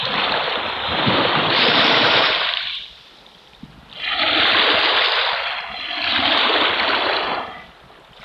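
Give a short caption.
Small waves lapping on a pebble beach.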